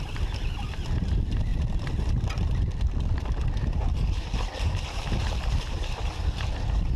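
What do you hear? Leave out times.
Cyclocross bike ridden hard over rough, muddy ground: wind buffeting and rumbling on the handlebar microphone, with the bike rattling and its tyres working the dirt.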